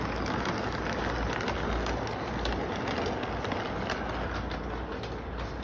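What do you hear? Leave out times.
Model train cars rolling close by on toy track.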